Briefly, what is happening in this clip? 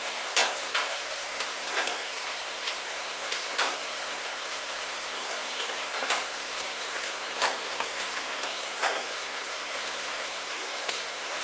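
Steady rain falling on a shallow puddle and wet maple leaves: an even hiss with many scattered, sharper drop splashes and ticks.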